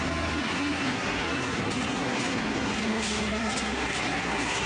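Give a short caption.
Hino diesel tanker trucks' engines running at low speed, a steady deep rumble, as the trucks crawl through soft sand and dirt.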